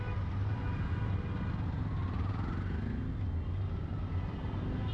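Busy street traffic: a steady low rumble of idling and passing motor vehicles, including three-wheeled CNG auto-rickshaws, with faint voices. A short high tone sounds just before the end.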